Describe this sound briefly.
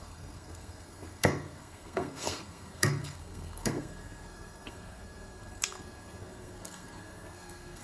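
Close-up chewing of a soft steamed momo dumpling dipped in achar sauce: wet mouth smacks and squelches.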